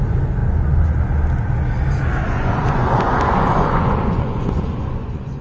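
Road and engine noise heard from inside a moving car: a steady low rumble that swells about halfway through, then cuts off abruptly near the end.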